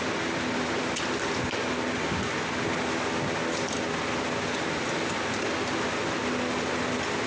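A knife cutting up a raw chicken on a stone counter gives a few sharp clicks and knocks, one every second or two. Under them runs a steady fan-like hiss.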